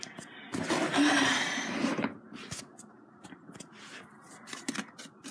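Rustling and handling noise: a louder rustle from about a half to two seconds in, then small scattered clicks and scrapes.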